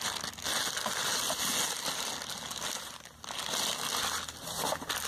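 Clear plastic bag crinkling as it is handled, with a short lull about three seconds in.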